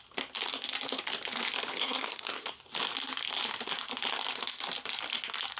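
Plastic packaging crinkling and crackling as hands struggle to get it open, with a brief lull about halfway through.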